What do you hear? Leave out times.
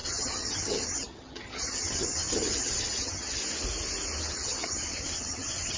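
Compressed-air spray gun with a gravity-feed paint cup spraying paint, a loud hiss that comes in several long bursts with short breaks as the trigger is released and pulled again.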